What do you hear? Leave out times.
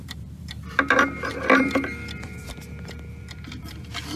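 Howard Miller Webster mantel clock's movement ticking steadily.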